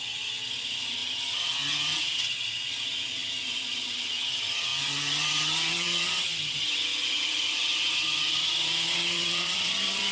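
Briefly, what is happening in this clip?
Triumph Tiger Explorer 1200's inline three-cylinder engine pulling hard through the gears on a dyno. The note rises in each gear and drops at each upshift. It runs first through the stock silencer.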